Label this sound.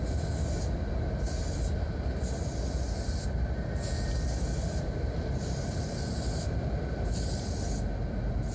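spray can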